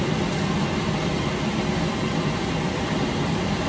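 Steady low mechanical drone with an even rushing noise over it, heard inside an RV cabin.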